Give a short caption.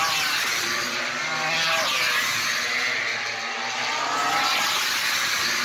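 MotoGP racing motorcycles' four-cylinder engines accelerating hard out of a corner, one bike after another, loud. Their pitch rises and drops back again and again as they shift up through the gears.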